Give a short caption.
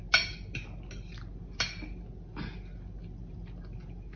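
Metal fork clinking and scraping against a plate while cutting into a Philly cheesesteak, about half a dozen short sharp clinks spread out.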